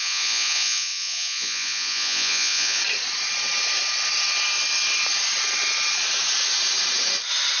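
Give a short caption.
Angle grinder with a thin cutting disc cutting into the top tank of a radiator core: a steady motor whine under a loud hissing cut.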